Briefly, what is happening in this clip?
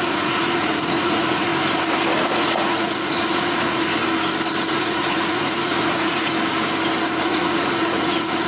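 Steady, high-pitched chorus of insects.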